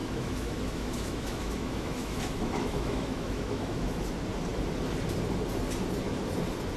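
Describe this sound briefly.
Alstom R151 metro train running, heard from inside the passenger cabin: a steady rumble of wheels and running gear, with occasional clicks.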